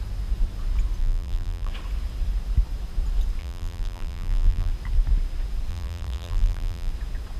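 Wind rumbling on the microphone over open water, with faint scattered ticks and small slaps of water against the boat.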